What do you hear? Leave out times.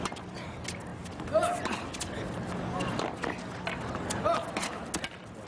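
Tennis rally: sharp, irregular racket-on-ball hits, with voices from the crowd in the background.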